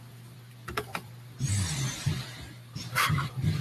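A steady low electrical hum with a few faint clicks and knocks, and a muffled low-pitched sound in the second half.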